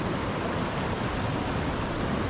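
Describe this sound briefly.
Steady rushing of river water running over rocks and rapids.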